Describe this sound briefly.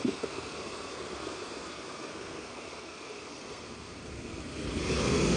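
Small waves washing over a beach of dark rounded stones.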